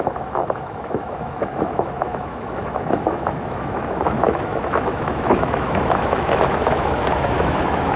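Ford F-250 Tremor pickup driving up to and past the microphone on a rocky dirt trail, its engine growing louder as it nears, with many irregular crunches and pops from the tyres rolling over rocks and gravel.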